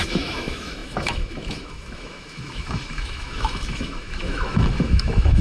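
Low rumble of water and wind around a fishing boat while a cast is reeled in, with one sharp click about a second in and a few low thumps near the end.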